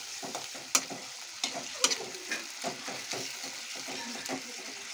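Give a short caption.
Egg curry gravy sizzling in a steel pan while a steel spoon stirs it, scraping and clicking against the pan.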